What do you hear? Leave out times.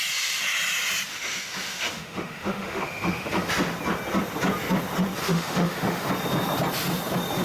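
Two steam tank locomotives, JNR classes C11 and C10, working double-headed. First comes a steady hiss of steam from the cylinder drain cocks.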